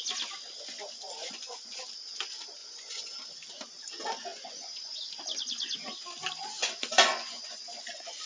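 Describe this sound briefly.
Chickens clucking on and off.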